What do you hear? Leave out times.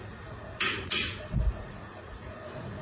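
Wood lathe running with a steady hum and hiss while a spinning resin vessel is buffed with a paper towel.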